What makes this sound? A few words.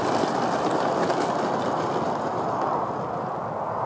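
model jet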